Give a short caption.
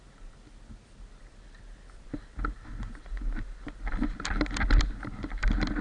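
Footsteps crunching through snow.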